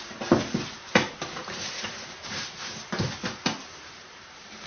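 Plastic dough scraper cutting through soft bread dough and knocking on the countertop: a few short knocks, the clearest about half a second and a second in, two more around three seconds in.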